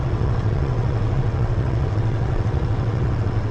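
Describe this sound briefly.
Semi-truck cruising at highway speed, heard inside the cab: a steady low diesel engine drone with road and tyre noise.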